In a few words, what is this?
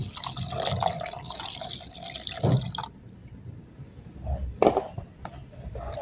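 pouring liquid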